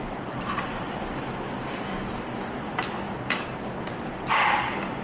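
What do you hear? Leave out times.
Wooden chess pieces being set down and knocked on a wooden chessboard.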